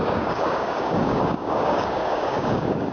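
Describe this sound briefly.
Sea waves washing and breaking over a rocky shore, a steady rushing with small swells, with wind buffeting the microphone.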